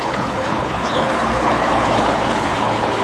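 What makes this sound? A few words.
car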